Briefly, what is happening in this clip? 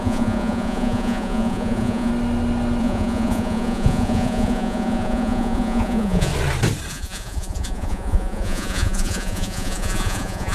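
Vehicle engine running steadily.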